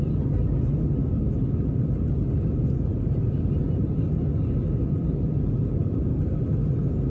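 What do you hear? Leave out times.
Airbus A320-200 jet engines at takeoff thrust, heard inside the cabin: a loud, steady rumble with a thin high whine above it through the takeoff roll, lift-off and climb.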